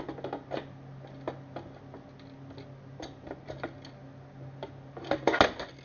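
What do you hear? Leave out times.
Scattered clicks and knocks of hard plastic and metal as a siren amplifier unit is pushed and wedged down into a center console.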